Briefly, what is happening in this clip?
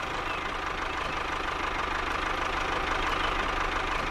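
A small motor of a homemade model tractor running steadily, with a fast, even rattle.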